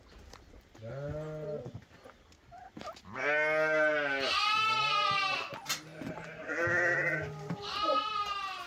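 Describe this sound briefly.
Sheep bleating, about six calls one after another, some deep and some high.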